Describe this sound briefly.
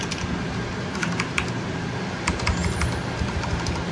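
Typing on a Dareu A87 Swallow mechanical keyboard with Cherry MX Brown switches and PBT keycaps: a steady stream of key clacks with a few quick flurries. The Brown switches are tactile but not clicky, so there is no sharp switch click, only the keycaps bottoming out.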